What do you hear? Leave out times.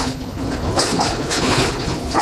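Box conveyor and automatic strapping machine running: a steady low hum under irregular clatter and clicks.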